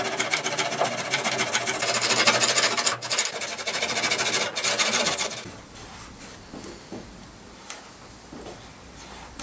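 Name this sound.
hand saw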